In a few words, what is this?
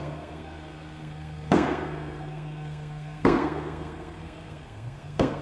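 felling wedge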